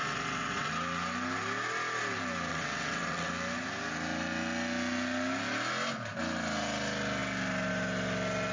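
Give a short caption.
A pickup truck's engine revving up and down over and over during a burnout, its rear tyres spinning and screeching.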